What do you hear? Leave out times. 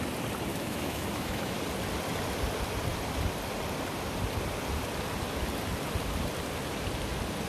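Steady, even rush of heavy typhoon rain and running water.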